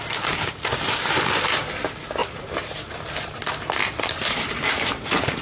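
Scattered light clicks and soft plastic rustling as a Blu-ray steelbook case and its clear plastic wrapping are handled.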